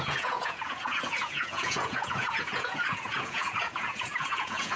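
A large flock of broiler chickens clucking and cheeping, many short calls overlapping into a continuous chatter.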